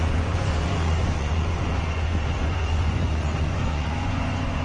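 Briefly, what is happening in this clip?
Truck diesel engine running steadily, its low note shifting a few times.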